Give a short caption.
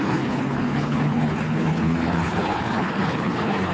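Steady road-traffic noise with a motor vehicle engine running.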